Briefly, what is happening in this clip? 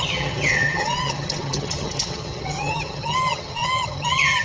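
Baby long-tailed macaque crying.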